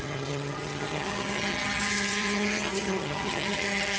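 Engines of several open-wheel single-seater race cars running through a corner: a loud, mostly steady engine note that shifts slightly in pitch about three seconds in.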